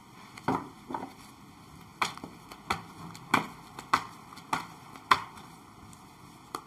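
Tarot cards being shuffled by hand: a series of sharp card clicks, roughly one or two a second.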